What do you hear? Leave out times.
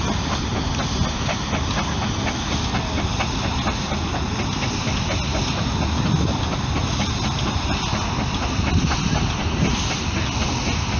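Steam traction engine working, with a steady hiss of steam and a few low thumps.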